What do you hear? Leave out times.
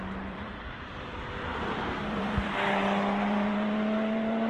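Lotus Exige Sport 350's supercharged 3.5-litre V6 driven hard on a tarmac stage, its pitch climbing under acceleration and dropping at each gear change or lift for a corner, growing louder and fading as the car approaches and passes several times.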